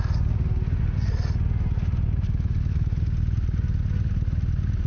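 BMW R1200RT motorcycle on the move: its boxer-twin engine running under a steady, loud, low rumble of riding noise and wind on the microphone.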